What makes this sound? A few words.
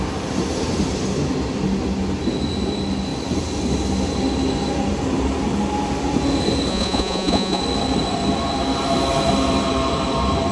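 train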